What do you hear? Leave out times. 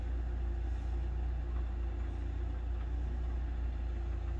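An engine idling, a steady low hum.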